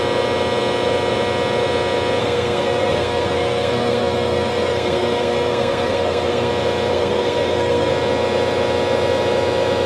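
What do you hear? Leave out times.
1967 Readco welding positioner's power tilt drive running.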